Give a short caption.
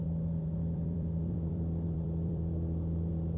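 Cessna 172's piston engine and propeller droning steadily in flight, heard from inside the cockpit.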